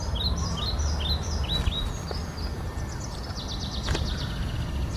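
Outdoor ambience: small birds chirping, a quick run of short repeated chirps followed by a rapid trill, over a steady low background rumble.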